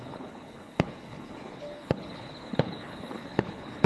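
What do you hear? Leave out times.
Aerial firework shells bursting one after another: sharp bangs over a continuous rumble and crackle.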